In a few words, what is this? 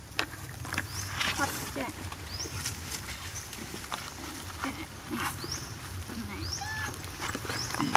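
monkeys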